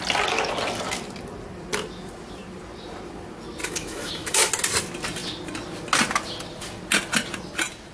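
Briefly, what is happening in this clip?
Freshwater clams being washed by hand in a basin of water: water sloshing and splashing, with many sharp clacks of shells knocking together and dropping into a metal pot.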